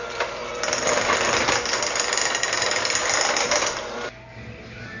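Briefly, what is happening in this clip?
Electric hand mixer running, its beaters whipping cream cheese and eggs into cheesecake batter in a glass bowl.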